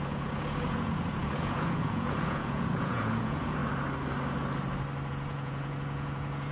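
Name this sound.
cow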